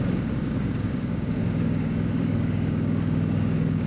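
CFMoto 800MT Explore's parallel-twin engine running at a steady, low note as the motorcycle rides slowly.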